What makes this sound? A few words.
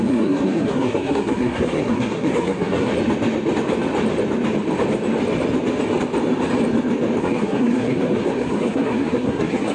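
train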